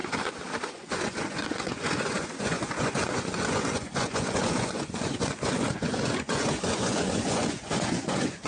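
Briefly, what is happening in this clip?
A sled sliding fast down a packed-snow slope: a continuous hissing scrape over the snow, broken by many quick bumps and jolts.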